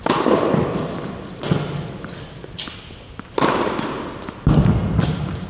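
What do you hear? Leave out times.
Tennis ball struck by a racket and bouncing on an indoor hard court during a practice rally.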